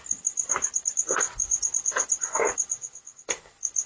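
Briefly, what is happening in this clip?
A cricket chirping in a fast, even pulse high in pitch, with irregular footsteps on a stone path.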